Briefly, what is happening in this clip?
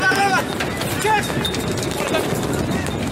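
Pitch-side sound of a football match: players' short shouts over a steady low murmur of crowd and field noise, with a few sharp knocks.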